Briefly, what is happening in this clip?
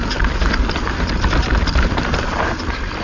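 Mountain bike riding fast down a rocky dirt trail: a steady wind rumble on the camera mic, with the tyres crunching over dirt and loose stones and the chain and frame rattling in quick, irregular knocks over the bumps.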